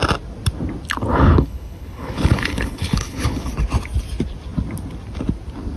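Chip-carving knife cutting into a wooden coaster: a series of quiet short cuts and small clicks, the loudest a longer cut about a second in.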